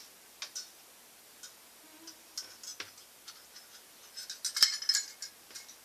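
Light clicks and clinks of measuring cups and utensils being handled while sugar is measured out, with a quick run of clinks about four and a half seconds in, the loudest a single sharp click.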